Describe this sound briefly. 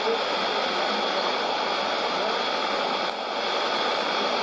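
Sony ICF-2001D shortwave receiver tuned to 11530 kHz AM, giving a steady hiss of static and noise, with any signal weak under it.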